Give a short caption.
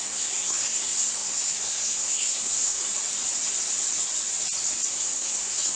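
Pork chops sizzling in hot frying oil.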